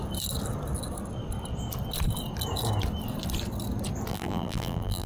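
Handling of a freshly caught bass and its topwater lure: scattered light clicks and knocks over a faint high chirp that repeats about three times a second, then a sudden loud burst of noise near the end.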